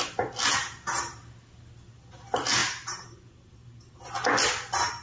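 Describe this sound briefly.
A kitchen knife chopping through carrots onto a cutting board.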